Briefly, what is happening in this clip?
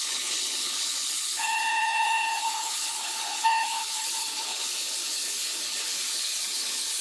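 Steam locomotive venting a steady, loud hiss of steam as it gets under way.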